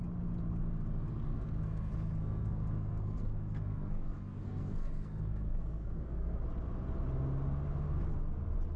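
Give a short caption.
Diesel engine and road noise heard from inside the cab of a Mercedes-Benz Sprinter van driving through town. The steady low engine hum shifts in pitch a few times as the van changes speed.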